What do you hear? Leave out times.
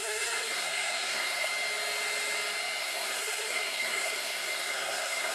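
Small handheld craft heat tool (embossing heat gun) blowing hot air to dry wet marker ink on a canvas: a steady fan whir with a constant high whine.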